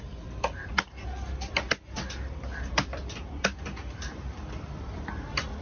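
A heavy, broad-bladed fish-cutting knife chopping through a fish head on a wooden log chopping block: about eight sharp chops at uneven intervals.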